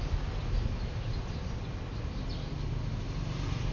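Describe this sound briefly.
Small birds giving faint, scattered short high chirps over a steady low outdoor rumble.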